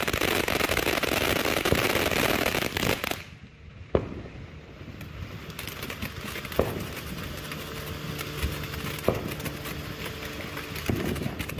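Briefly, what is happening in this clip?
Atomic Salsa ground fountain firework spraying sparks.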